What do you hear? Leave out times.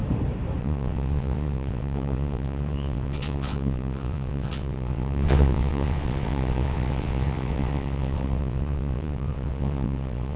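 Interior running noise of a Hanshin 1000 series electric train under way: a steady low rumble of wheels on track.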